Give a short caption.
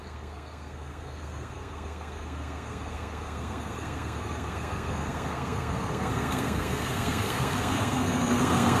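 An Alsthom diesel-electric locomotive draws closer and passes on the adjacent track.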